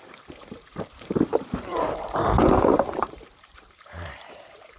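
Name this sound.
plastic sheet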